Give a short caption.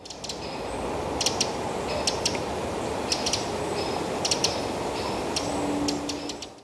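Eurasian wren giving sharp ticking calls, singly and in quick pairs, over a steady low background rumble.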